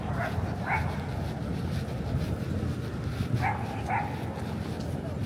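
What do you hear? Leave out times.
Busy city street ambience of traffic and passing voices, with a dog barking in two quick pairs.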